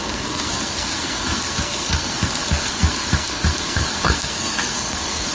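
About nine soft, low thumps, roughly three a second, from knife strokes pressing against a bamboo cutting board while the skin is cut off a flounder fillet; the last stroke has a sharper click.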